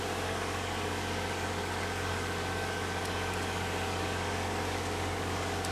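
Miller 400D welder generator's diesel engine running steadily, a loud even hum, while it powers the house and shop circuits.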